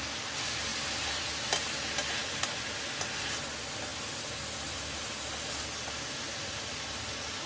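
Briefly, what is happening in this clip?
Cucumber strips and ground beef sizzling in a frying pan as a spatula stirs them, with a few sharp clicks of the spatula against the pan. The sizzle slowly fades.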